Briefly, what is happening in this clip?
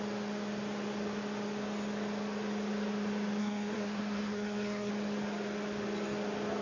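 Steady machine hum: a constant low tone and the octave above it over an even rushing noise, unchanging throughout.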